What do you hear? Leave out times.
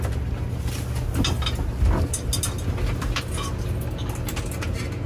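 Green-winged macaw eating bread on a counter among dishes: scattered small clicks and taps from its beak and feet.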